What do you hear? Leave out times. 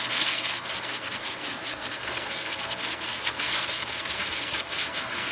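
Dog grooming blow dryer running through its hose: a steady rush of blown air over a faint motor hum, swelling and easing in loudness as it blows through a damp dog's coat.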